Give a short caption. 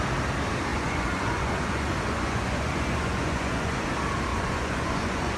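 Steady rushing water noise of an indoor water park, with faint distant children's voices echoing through it.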